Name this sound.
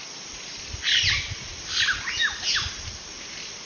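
bird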